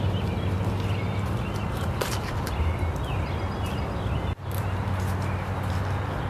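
Outdoor ambience: small birds chirping over a steady low hum, with one sharp click about two seconds in. The sound drops out briefly twice.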